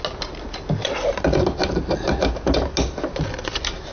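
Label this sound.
handling noise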